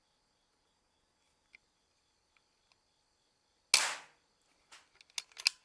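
A single PCP air rifle shot about four seconds in, a sharp crack that fades within half a second, followed by a scatter of sharp clicks and taps.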